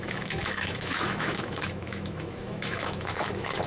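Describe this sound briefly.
Foil Magic: The Gathering booster pack wrapper crinkling in the hands and being torn open, a dense run of irregular crackles.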